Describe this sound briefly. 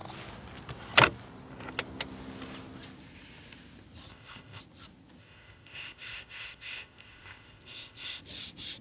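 Porsche 911 GT3 front trunk being handled: sharp clicks and thunks from the lid and latch.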